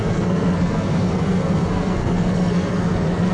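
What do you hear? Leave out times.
Cessna 208 Caravan floatplane's turboprop engine and propeller running in a steady drone as the seaplane moves across the water.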